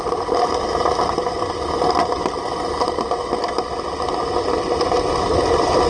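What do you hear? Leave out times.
Dragflow submersible agitator dredge pump running underwater, a steady mechanical drone with several held tones and constant fine crackling as its agitator churns the seabed into slurry.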